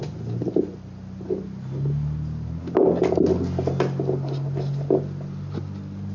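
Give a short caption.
Cat playing with a catnip toy on a wooden floor under a low cabinet: irregular knocks, bumps and scuffs as its body and paws hit the floor and furniture.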